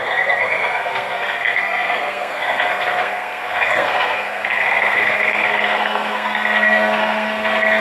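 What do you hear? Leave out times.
Electric hand mixer running, its beaters whipping cold whipping cream toward soft peaks.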